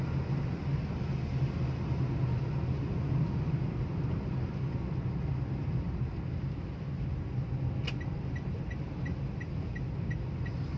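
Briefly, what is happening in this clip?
Steady low hum of a car's engine and tyres on a wet road, heard from inside the cabin in heavy rain.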